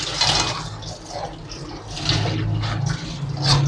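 Slotted metal spatula stirring thick, wet chicken korma gravy in an aluminium karahi: a string of uneven wet sloshing strokes with light scrapes against the pan, over a steady low hum.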